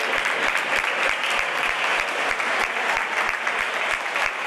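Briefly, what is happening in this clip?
Spectators applauding, a dense patter of hand claps over a steady hum of crowd voices, with some sharp claps close by standing out.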